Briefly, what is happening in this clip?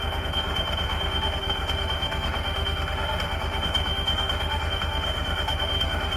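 Motorcycle engines idling steadily, with a thin steady high tone running underneath.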